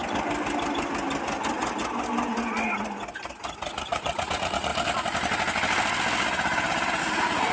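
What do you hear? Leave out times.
Eicher 364 tractor's diesel engine running steadily under load, pulling a loaded trolley over soft ploughed ground.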